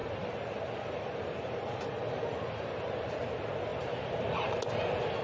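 Steady ballpark crowd murmur. About four and a half seconds in comes a single sharp pop of a 93 mph sinker smacking into the catcher's mitt, a pitch taken for a ball.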